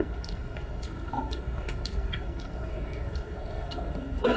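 Close-up eating sounds: wet chewing and lip-smacking clicks from mouthfuls of rice and curry eaten by hand, with one louder mouth sound near the end.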